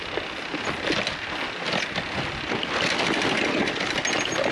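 Loaded touring bicycles rolling over a rough dirt trail: tyres crunching on grit and stones, with irregular clicks and rattles from the bikes and their bags, growing busier about three seconds in.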